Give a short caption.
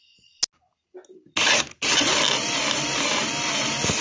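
Kobalt 24-volt brushless cordless drill spinning a 1 1/8-inch spade bit through the ATV's plastic body panel.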